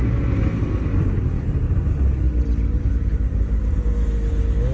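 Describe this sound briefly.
Snowmobile engine running under the rider at changing throttle, its pitch stepping up and down as it crosses packed snow.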